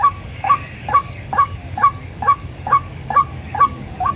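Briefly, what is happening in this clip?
White-breasted waterhen calling.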